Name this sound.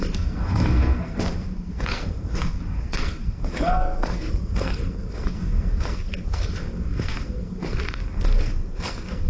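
footsteps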